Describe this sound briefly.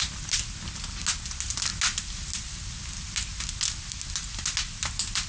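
Campfire crackling.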